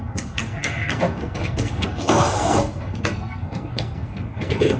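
Noodle soup slurped from a bowl, one long slurp a little after two seconds in, with a few light clicks of chopsticks against porcelain bowls.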